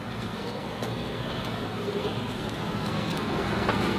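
Steady background noise of road traffic, growing slightly louder near the end, with a single sharp click just before the end.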